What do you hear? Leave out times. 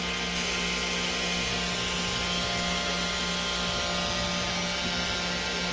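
OKK VP400 5-axis CNC machining center running, a steady hum with several constant whining tones, as its trunnion table tilts the rotary platter up toward vertical.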